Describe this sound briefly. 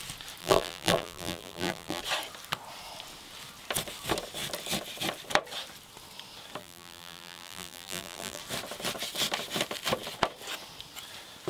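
Irregular knocks, snaps and rustling, the sounds of wood and cooking gear being handled by hand outdoors, over a steady faint hiss. The sequence breaks off sharply for an instant a few times.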